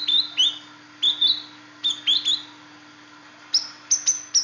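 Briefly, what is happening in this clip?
Female brown-throated sunbird (kolibri kelapa) calling in quick runs of sharp, high, falling chirps, three to six at a time with short pauses between runs, the female's call to males.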